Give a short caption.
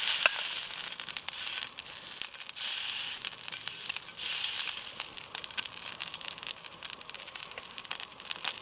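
Wagyu steak sizzling in a hot black frying pan, the fat spitting with many small pops.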